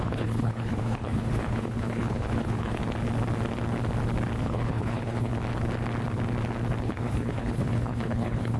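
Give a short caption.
Blade 350 QX quadcopter's four brushless motors and propellers, heard from the GoPro mounted on the aircraft: a steady hum with propeller wash rushing over the microphone.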